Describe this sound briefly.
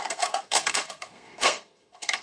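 Plastic housing of a Sonos DC fire-alarm sounder being handled and twisted by hand.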